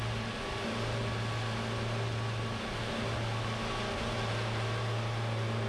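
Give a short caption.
Twin Yamaha F200 outboard motors running at cruising speed, a steady low engine hum over water rushing past the hull and wind on the microphone.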